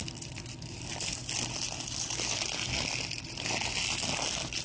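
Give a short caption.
Plastic shrink-wrap on a DVD case crinkling and crackling, louder and quieter by turns, as it is picked at and peeled off by hand.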